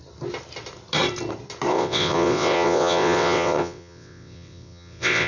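A metal spoon scraping and clinking against a cooking pot as rice is stirred into boiling water, for about three seconds, followed about five seconds in by one sharp metallic clank.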